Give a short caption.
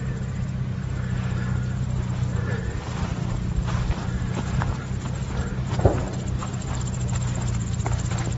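Insects trilling: a faint, steady, high-pitched trill made of rapid fine pulses, with a couple of short breaks, over a low rumble and a few soft taps.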